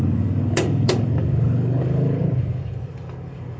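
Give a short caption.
An engine running close by.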